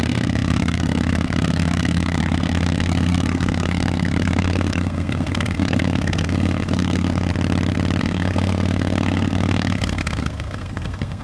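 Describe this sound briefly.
Harley-Davidson Forty-Eight's air-cooled 1200 cc V-twin running loud through Vance & Hines exhausts, holding steady revs.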